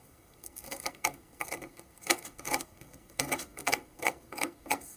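Thin metal blade scraping crusty battery-leak corrosion off the battery contact of a Sony MZ-N707 MiniDisc Walkman: a run of irregular small clicks and scratches starting about a second in.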